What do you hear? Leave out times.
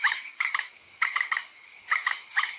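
Common moorhen calling: loud, harsh clucking notes in quick groups of two to four.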